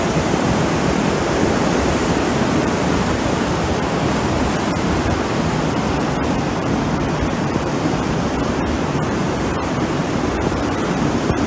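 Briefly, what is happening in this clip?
Sea surf breaking and washing up onto a beach.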